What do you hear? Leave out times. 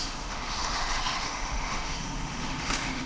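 Electric motor and geartrain of a small radio-controlled rock crawler whining as it creeps over rocks, the pitch rising and falling with the throttle.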